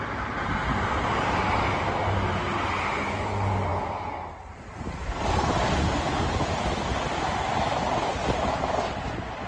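Diesel trains passing close by at speed. First a diesel multiple unit runs past with a low engine hum under the rush of its wheels. Then, about four and a half seconds in, an East Midlands Railway Class 222 Meridian diesel unit passes with a louder rushing noise.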